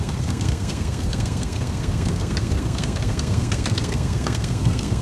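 Wood fire crackling in a fireplace: a steady low rumble of burning with irregular sharp snaps and pops, a few each second.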